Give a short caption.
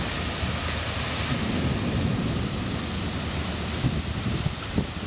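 Heavy rain and gusting wind as a thunderstorm arrives.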